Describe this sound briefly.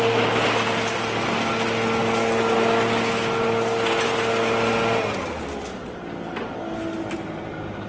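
Gas backpack leaf blower engine running steadily at one speed.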